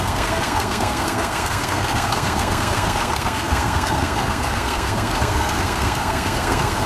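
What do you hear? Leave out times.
Water from a fountain splashing steadily into its basin.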